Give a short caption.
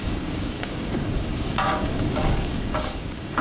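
Sliced onions sizzling in hot oil in a large black iron pan, with a steel spatula scraping across the pan as they are stirred.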